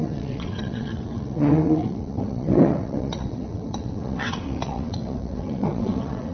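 Metal chopsticks clicking against a black earthenware bowl tipped up to the mouth, with a few sharp clicks in the second half. Two short mouth sounds from drinking from the bowl come before the clicks.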